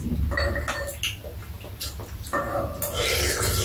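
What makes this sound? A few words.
cutlery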